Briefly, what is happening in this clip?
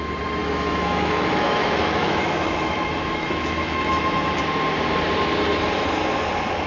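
GWR Hitachi Class 800 bi-mode train running past at close range on its underfloor diesel engines, the sound swelling and easing several times as the coaches go by, over a steady low engine hum.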